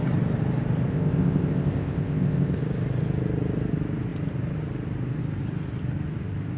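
Low, steady engine rumble of a motor vehicle that swells slightly and then slowly fades, like a vehicle running close by and moving off.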